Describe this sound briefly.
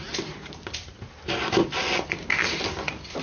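Camp cooking clatter: a knife cutting potatoes into wedges on a plastic cutting board, among clicks and clinks of cookware.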